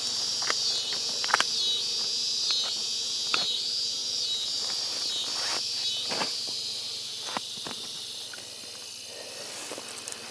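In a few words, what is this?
insects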